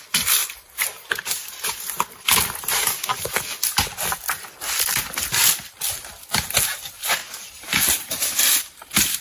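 Coconuts being dehusked by hand on an upright spike: irregular ripping and cracking of the fibrous husk, with knocks as each nut is driven onto the spike and pried apart.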